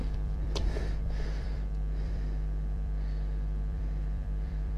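Steady electrical mains hum, with a single sharp click just under a second in and faint rustling of handling.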